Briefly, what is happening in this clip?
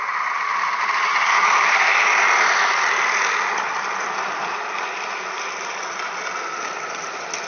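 Toy train's electric motor and gears whirring as it runs along plastic track.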